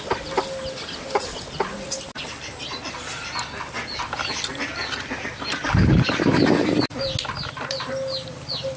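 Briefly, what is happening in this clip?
Birds calling.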